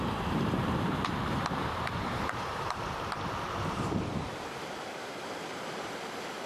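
Wind buffeting the microphone outdoors with a rushing noise that eases off about two-thirds of the way through, leaving a steady hiss. In the middle there is a run of six light, sharp ticks, a little over two a second.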